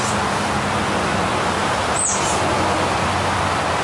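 A small bird chirping twice, about two seconds apart: short, very high notes that drop quickly in pitch, over a steady faint background hiss.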